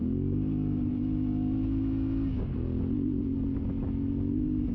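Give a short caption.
Yamaha Ténéré 700's parallel-twin engine running under way at trail speed, with road and wind noise.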